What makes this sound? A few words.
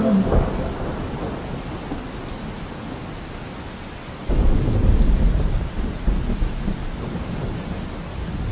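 thunderstorm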